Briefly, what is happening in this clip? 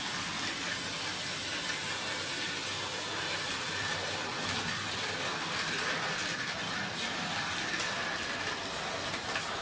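Battery-powered Tomy Trackmaster Thomas toy engine running on plastic track: a steady motor whir with a faint whine and wheel rattle, broken by a few sharp clicks.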